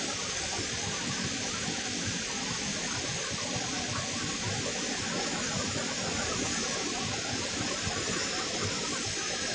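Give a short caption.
Hot air rework station blowing a steady hiss of hot air, used to desolder a component from a laptop motherboard for replacement.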